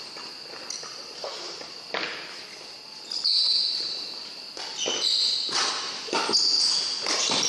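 Badminton rally: rackets striking the shuttlecock in sharp, echoing hits, a few at first, then several close together in the second half. Footsteps on the court come in between, over a steady high-pitched whine.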